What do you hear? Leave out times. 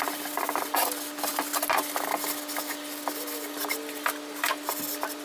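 Electric random orbit sander running against a maple-and-cherry wood box, a steady motor whine whose pitch dips briefly now and then.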